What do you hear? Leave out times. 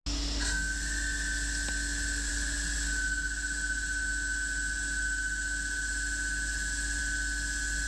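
Carbide 16 mm boring bar chattering while internally turning a dry 34CrNiMo steel bore at 6xD overhang on a CNC lathe.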